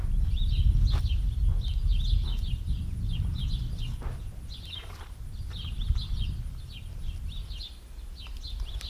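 Small birds chirping over and over in short calls, over a steady low rumble, with a few faint clicks.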